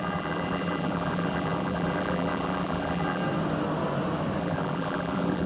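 CNC machining centre high-speed roughing aluminium with a 16 mm four-flute carbide end mill at 12,000 rpm under flood coolant. A steady spindle hum runs under a high singing cutting tone that swells and fades as the tool moves in and out of the cut, all over the hiss of coolant spray and flying chips.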